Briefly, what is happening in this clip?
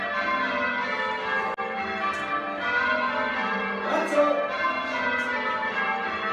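Cork Cathedral's ring of twelve church bells, old-fashioned sounding, with a 27-0-20 tenor in C, being rung in rounds. The bells strike one after another in the same descending order, row after row.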